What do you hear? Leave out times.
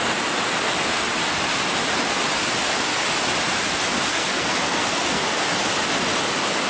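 River rapids rushing loudly and steadily.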